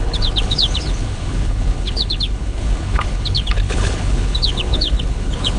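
A songbird singing: short phrases of three or four quick, falling high notes, repeated about every second, over a steady low rumble.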